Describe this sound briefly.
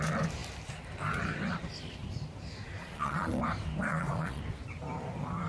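Two small dogs play-fighting, making repeated short growls throughout.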